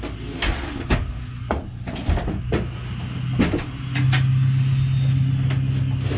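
Werner aluminum attic ladder in its wooden frame being shifted and slid into the ceiling opening: a series of knocks and clunks, then a steady low hum lasting about three seconds, ending in a loud clatter.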